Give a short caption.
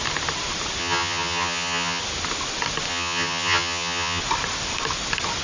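Tennis balls struck by rackets and bouncing on a clay court: scattered sharp knocks, faint behind a steady hiss.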